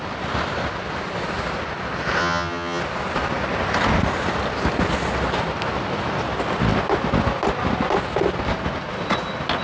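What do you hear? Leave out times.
Scattered clicks and knocks of a screwdriver and hands working plastic and rubber intake parts at a car engine's throttle body, as the intake is taken apart.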